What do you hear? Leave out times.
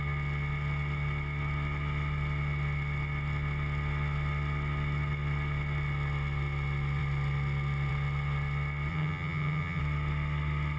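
Weight-shift microlight trike's engine and propeller droning steadily in flight, with small shifts in pitch.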